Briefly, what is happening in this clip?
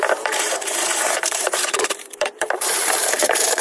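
Driftwood branch being hand-sanded with sandpaper: continuous back-and-forth rubbing strokes, broken by several brief pauses.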